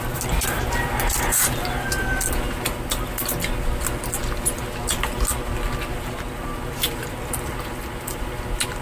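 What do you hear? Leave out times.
Close-up eating sounds: chewing on boiled crab and shrimp, with scattered sharp cracks and crunches as the shells are peeled and bitten.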